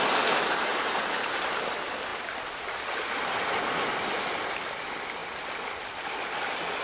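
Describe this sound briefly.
Sea waves washing onto the shore. The rush swells and fades in several surges.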